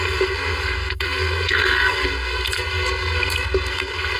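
Close-up wet eating sounds of a person chewing soft, creamy mousse cake: scattered short mouth clicks and lip smacks, roughly one a second, over a steady low hum.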